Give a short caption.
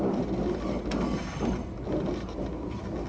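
Fujikyu 8500 series electric train running slowly, heard inside the driver's cab: a steady rumble of wheels on rail with irregular clicks and knocks, and a few brief faint wheel squeals.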